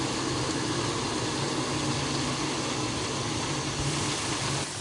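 Steady hiss with a low hum in a kitchen; about four seconds in a brighter hiss joins as a breadcrumb-coated potato slice goes into hot oil and starts to sizzle.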